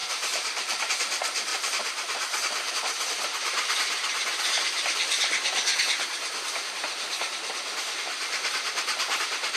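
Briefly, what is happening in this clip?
LNER A3 Pacific 60103 Flying Scotsman hauling its train, heard from an open carriage window: a steady rush of running noise with the carriage wheels clicking over the rail joints and the hiss of steam.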